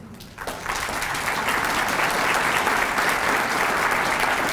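Audience applauding, many hands clapping together, starting about half a second in.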